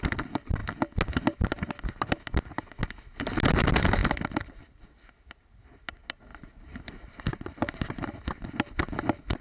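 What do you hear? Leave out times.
Dense crackling and scraping from a camera strapped to a dog's head, rubbing against the dog's fur and the grass as it moves about.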